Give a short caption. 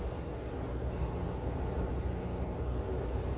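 Truck engine and tyre noise heard from inside the cab while driving.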